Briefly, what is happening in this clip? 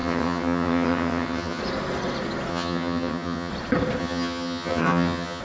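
A basketball bouncing on a hard outdoor court.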